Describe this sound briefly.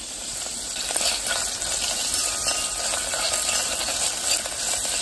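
Chopped green onions sizzling in hot oil in a mini cast-iron gamasot pot.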